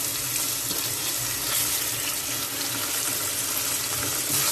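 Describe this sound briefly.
Chicken pieces frying in curry paste in a stainless steel pot, sizzling steadily while a metal ladle stirs and scrapes through them; the paste is being fried until its oil separates.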